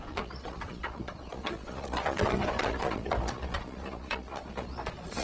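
Irregular knocks and taps of goat hooves on a raised wooden slatted floor as a doe and her kids shift about, thickest and loudest around two and a half to three and a half seconds in.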